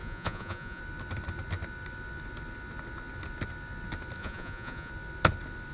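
Computer keyboard being typed on: faint, irregular keystrokes, with one louder click near the end, over a faint steady whine.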